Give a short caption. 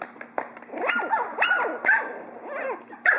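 Pug puppies play-barking and yipping at each other in a quick run of short, high calls, with scattered small clicks among them.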